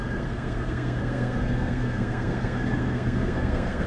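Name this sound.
machinery hum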